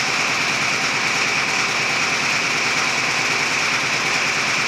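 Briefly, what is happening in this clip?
Hydraulic roof-bolting rig running steadily as it works a bolt into the rock roof of a mine gallery, a loud unbroken mechanical noise.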